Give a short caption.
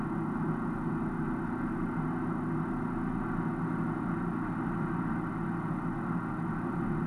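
Car driving at steady speed on a dual carriageway, heard from inside the cabin: a constant hum of engine and tyre road noise.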